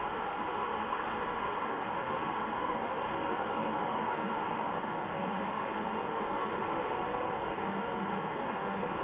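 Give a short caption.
Steady hiss and static from a live-cam microphone.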